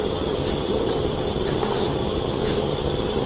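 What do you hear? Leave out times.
A steady, high-pitched insect chirring in the background.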